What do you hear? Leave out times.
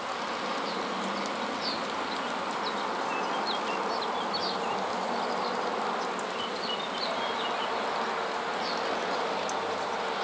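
Outdoor meadow ambience: flying insects buzzing past, their hum wavering in pitch as they come and go, over a steady hiss, with scattered short high bird chirps throughout.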